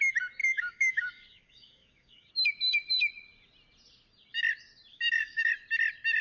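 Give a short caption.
Recording of a northern mockingbird singing. It goes through about seven different phrases, each a quick note repeated several times before it switches to a new one, with short pauses between phrases.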